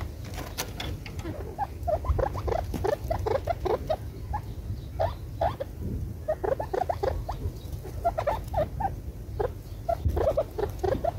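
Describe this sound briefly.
Game bird pecking seed from a plastic bottle feeder: many soft, irregular little taps and rustles.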